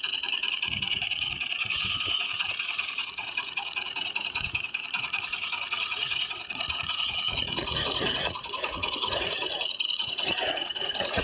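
Fishing boat's engine running steadily under way, with water and hull noise; irregular knocks and rattles come in during the second half.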